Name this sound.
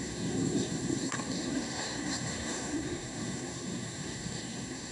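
birds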